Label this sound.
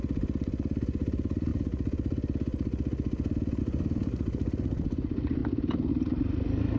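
dirt bike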